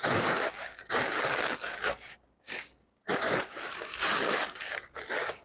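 Bag rustling and crinkling as it is handled, in about half a dozen short bursts with brief pauses between them.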